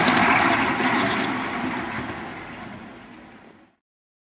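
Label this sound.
steam locomotive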